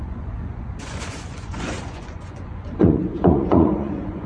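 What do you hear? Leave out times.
Knocks and thuds of a grand piano leg being handled and fitted to the piano's underside, with rustling of the packing wrap in between.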